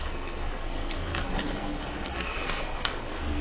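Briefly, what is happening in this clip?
Scattered small clicks and ticks of a precision screwdriver working the tiny screws out of a 2.5-inch solid-state drive's case.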